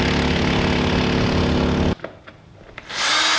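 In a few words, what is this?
go-kart engine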